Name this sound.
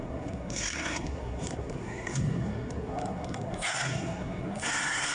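cordless drill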